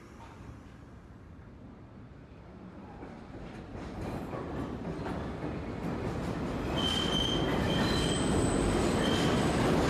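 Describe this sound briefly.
New York City Subway 6 train departing and passing close by.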